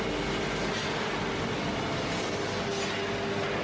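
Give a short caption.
Mannesmann chain drawing bench for bars running: the heavy drawing chain travels along the bench over its track, with a steady machine hum underneath.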